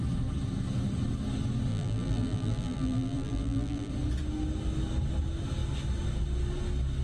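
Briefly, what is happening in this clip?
Electric tram running on its rails with a low rumble, its motor whine rising steadily in pitch as it gathers speed.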